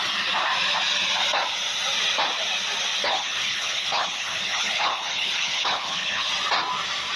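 Oxy-fuel cutting torch on a portable motorised cutting machine, its flame jet hissing steadily as it cuts through thick steel pipe. Over the hiss come sharp clicks: quick faint ones at first, then regular strong ones a little under a second apart.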